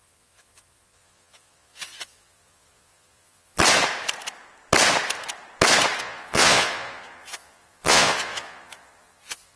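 12-gauge shotgun fired five times in quick succession, each blast trailing off in a ringing echo, with a few light clicks of handling before the first shot.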